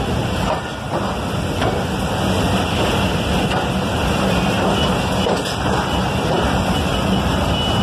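Train running slowly, heard from an open coach doorway: a steady rumble with occasional sharp knocks and clatters.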